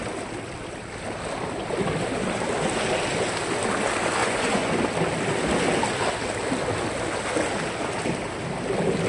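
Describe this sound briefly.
Black Sea waves washing on the shore, rising and falling in slow swells.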